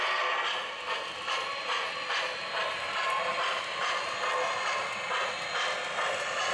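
O-gauge model of the Norfolk & Western J-class 4-8-4 steam locomotive pulling away, its onboard sound system giving a rhythmic steam chuff that quickens as the engine picks up speed.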